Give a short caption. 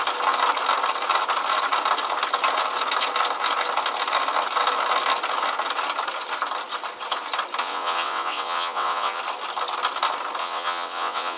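Water running from a drainpipe outlet and splashing into a puddle: a steady, continuous patter of drips and splashes with a rapid fine crackle.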